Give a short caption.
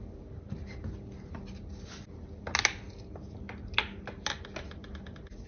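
Clicks, taps and light clatter of kitchen items being handled: a spice jar, a bag of hemp seeds and a plastic shaker cup being set down, picked up and opened.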